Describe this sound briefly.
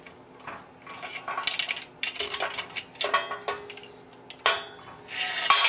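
Steel rifle parts and hand tools clinking and clattering on a workbench while the AK barrel is fitted in its trunnion.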